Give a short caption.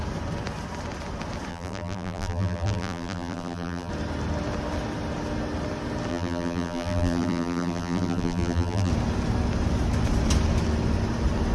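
Cab of a 2020 Thomas C2 school bus under way.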